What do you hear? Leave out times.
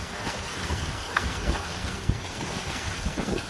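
Strong wind buffeting the microphone over the rush and slap of choppy water against a small trailer-sailer's hull under sail.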